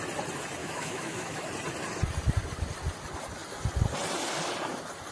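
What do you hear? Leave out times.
Water gushing steadily from a tubewell outlet pipe into a concrete tank, a continuous rush.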